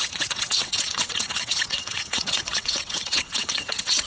Soundscapes > Nature
Charlie Chaplin the sheep , sucking on a bottle feeding 03/12/2023
Charlie Chaplin the sheep , sucking on a bottle feeding
baby-sheep, bottle-feeding